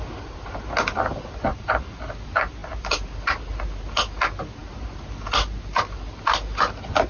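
Small scissors snipping through the tape sealing a small cardboard blind box: a string of irregular sharp clicks and snips.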